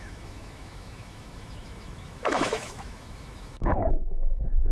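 A single splash of water about halfway through, then muffled churning and sloshing heard from underwater as a hand holds a fish below the surface to release it.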